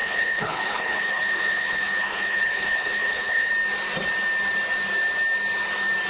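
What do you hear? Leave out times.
Vacuum cleaner switched on.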